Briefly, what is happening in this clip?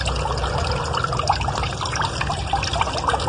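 Water trickling and splashing steadily into a garden fish pond.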